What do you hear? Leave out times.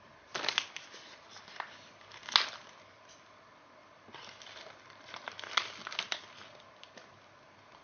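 A plastic snack bag crinkling as it is handled, in several short bursts of crackling.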